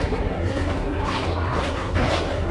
Centro Histórico, Málaga, Prowincja Malaga, Hiszpania - Squeak
A narrow, high walled street in Malaga. You can hear the locals and tourists passing by, their footsteps resonating. In the background the constant hum of air conditioners. Recorded with Zoom H2n.
Málaga, Málaga, Spain